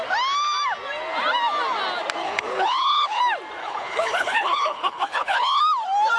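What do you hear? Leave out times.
Large crowd of spectators cheering and shouting, with many overlapping whoops and yells that rise and fall in pitch.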